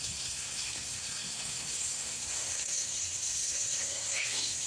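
Green spice paste frying in hot oil in a metal kadai, a steady sizzle as it is stirred, with a sharp pop about three seconds in.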